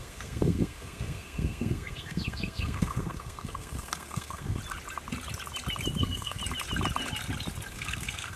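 Water poured from a bamboo tube into a large cooking pot, a splashing trickle that runs from about two and a half seconds in and stops near the end. A few low thumps near the start, and birds chirping over it.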